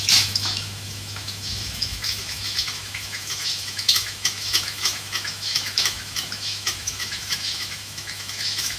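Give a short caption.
Cat lapping water from a pet drinking fountain.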